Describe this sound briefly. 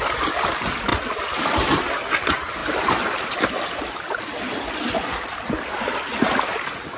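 Lake water lapping and splashing at the shore, with many scattered sharp clicks and knocks through it.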